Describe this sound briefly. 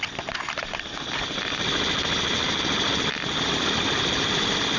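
Camera drone's motors and propellers whining steadily at a high pitch.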